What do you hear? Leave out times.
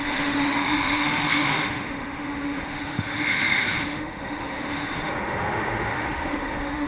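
Wind rushing over the microphone of a paraglider pilot's action camera in flight, swelling and easing.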